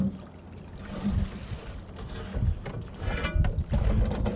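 Water sloshing and pouring off a rusted wheelbarrow as it is hauled by rope up out of a river against a concrete quay wall, with a couple of knocks of metal on the wall at the start. Wind rumbles on the microphone.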